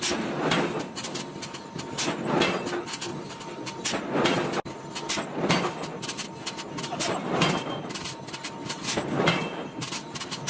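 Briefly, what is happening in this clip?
Forging hammer striking a red-hot steel billet on the anvil, upsetting it flat.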